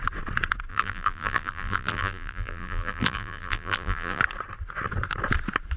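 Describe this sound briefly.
Downhill mountain bike rolling fast over rough dirt trail: the frame and parts rattle and clatter with many sharp clicks over the bumps, over a low rumble from the tyres and wind on the microphone.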